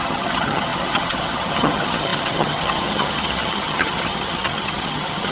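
Steady hiss of road and engine noise inside a moving car's cabin, with a few faint clicks.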